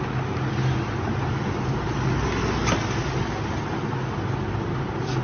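Steady background rumble and hiss with a low hum, and one sharp click about two and a half seconds in.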